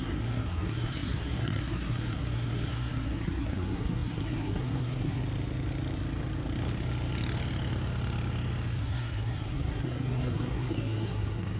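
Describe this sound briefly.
Engine of a 2014 Honda FourTrax Recon utility ATV, a single-cylinder four-stroke, running steadily as the quad rides along.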